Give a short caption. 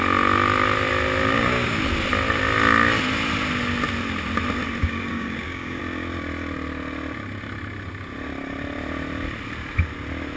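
Suzuki DR-Z400SM's single-cylinder four-stroke engine under hard riding, rising and falling in pitch as it accelerates and backs off, with three main surges of acceleration. A few sharp knocks come through the chassis.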